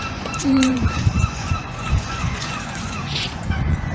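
Geese honking on the pond, a steady series of short calls about three a second, over a low rumble.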